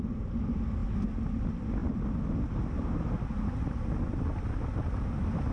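Steady wind buffeting a bike-mounted camera's microphone at racing speed, with the rolling noise of road-bike tyres on asphalt.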